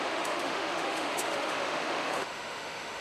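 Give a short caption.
Steady rushing outdoor noise with a few faint light clicks scattered through it.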